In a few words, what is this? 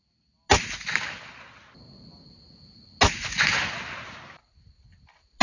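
muzzleloader rifle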